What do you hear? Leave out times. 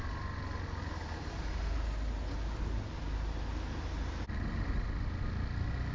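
Motorcycle engine running as the bike is ridden along wet streets, its note rising and falling with throttle and gear changes, under steady wind rush on the camera mic and tyre hiss on the wet road.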